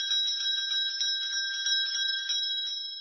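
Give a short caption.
Electric school bell ringing: several steady high tones over a fast, even clatter of the striker hitting the gong.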